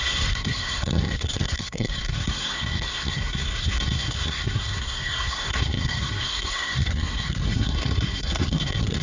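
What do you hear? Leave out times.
Jet engines running on an aircraft carrier's flight deck: a steady high turbine whine over a low, fluctuating rumble that never lets up.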